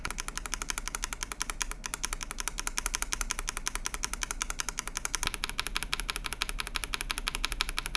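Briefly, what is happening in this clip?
Fast, continuous typing on a KBD67 Lite mechanical keyboard fitted with stock, unlubed switches: a dense stream of keystroke clacks.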